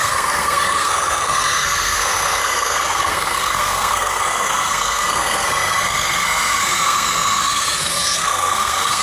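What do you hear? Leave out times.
Radio-controlled scale tractors pushing soil with their front blades. Their onboard sound units play a steady, hissy simulated diesel engine sound through small speakers, over the whine of the electric drives.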